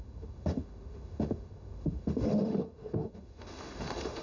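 Footsteps on a wooden floor, one step about every 0.7 seconds, with a brief rustle of newspaper about halfway through.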